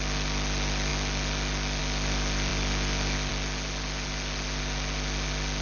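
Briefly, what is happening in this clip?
Steady electrical mains hum with hiss: background noise of the recording, with no other sound.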